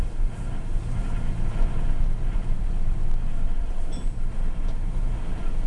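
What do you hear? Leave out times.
Mercedes-Benz Unimog engine running steadily as the truck drives over a rough track, heard from inside the cab, with a few sharp knocks and rattles from the cab.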